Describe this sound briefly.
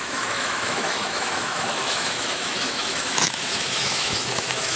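Model train locomotive running.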